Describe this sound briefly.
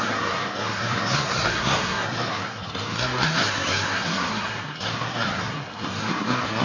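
Stock Chevrolet Opala inline-six engine running and being revved up and down through its exhaust, its pitch rising and falling.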